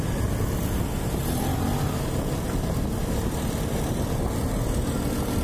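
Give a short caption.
Riding noise from a moving motorcycle: a steady rush of wind on the microphone over the bike's running engine, heaviest at the low end.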